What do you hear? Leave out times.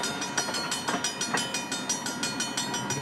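Freight train of tank cars rolling past a grade crossing, steel wheels clicking over the rail joints, with the crossing signal's bell ringing in a fast, even rhythm throughout.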